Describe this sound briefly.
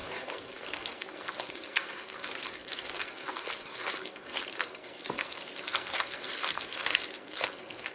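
Thick, creamy broccoli and cheese casserole mixture being stirred in a stainless steel mixing bowl: a continuous run of wet squishing and stirring noises.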